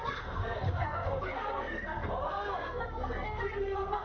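Many voices talking loudly over one another inside a bus during a fight among passengers, with a steady low rumble underneath.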